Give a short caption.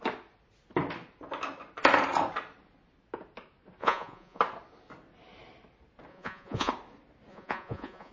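Irregular knocks, clicks and clatter of hand tools and hard plastic vacuum-cleaner parts being handled on wooden floorboards during disassembly.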